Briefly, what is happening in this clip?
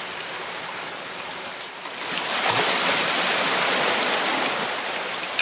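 Sea surf washing over a rocky shore.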